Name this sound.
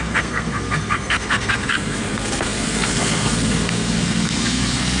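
dog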